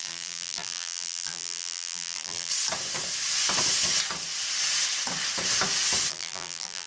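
Vegetables and pasta sizzling in hot grapeseed oil in a stainless steel sauté pan, with a metal spoon scraping and clicking against the pan as they are stirred.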